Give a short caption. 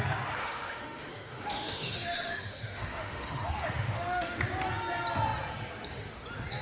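Basketball bouncing on a hardwood gym floor during play, mixed with the voices of players and spectators, all echoing in a large gymnasium.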